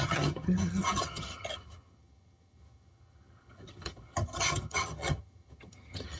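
Thick card being handled and slid over a cutting mat, rustling for about two seconds. After a pause, a few rubbing scrapes as a ruler is slid across the mat into place.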